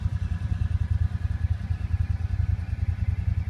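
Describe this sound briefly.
Kawasaki Teryx 4 750 side-by-side's V-twin engine idling steadily.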